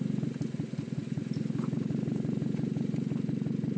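Toyota Vios Limo's four-cylinder petrol engine idling steadily, heard with the bonnet open.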